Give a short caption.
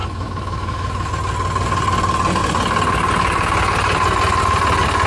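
Sonalika DI 42 RX tractor's diesel engine running while it hauls a loaded soil trolley.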